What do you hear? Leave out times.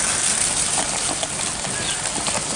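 Cameroon sheep munching dry hay: irregular crunching and crackling of stalks as they pull and chew, with the hay rustling around their muzzles.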